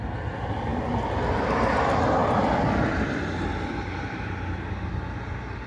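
A vehicle passing, its noise swelling to a peak about two to three seconds in and then fading, over a steady low hum.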